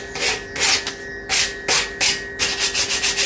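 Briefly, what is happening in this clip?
Cast intake manifold being rubbed clean by hand on its gasket faces.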